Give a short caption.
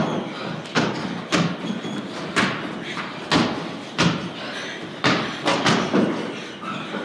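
Basketball dribbled on a wooden plank floor.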